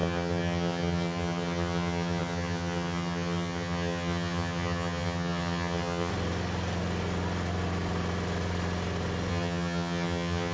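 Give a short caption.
HMT 6522 tractor's diesel engine running hard under load as it drags a disc harrow through soft soil.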